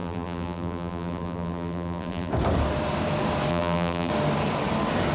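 Sliding doors shut with a single sharp thump about two and a half seconds in, followed by a steady mechanical hum with a faint constant tone.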